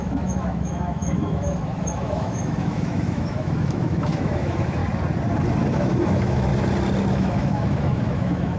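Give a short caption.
Busy street ambience: motor traffic running steadily with background voices of people talking.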